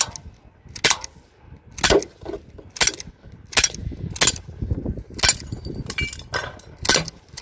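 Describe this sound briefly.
Umarex Beretta APX CO2 BB pistol firing repeatedly.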